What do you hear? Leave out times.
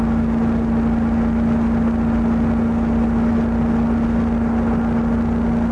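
Steady engine and tyre noise inside a car cruising on a highway, played back at double speed so the hum sits higher than normal.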